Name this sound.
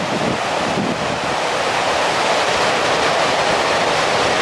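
ocean waves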